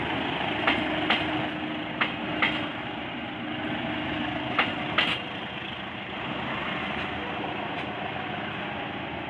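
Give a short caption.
Indonesian passenger train coaches rolling away on a curved track: a steady rumble of wheels on rail.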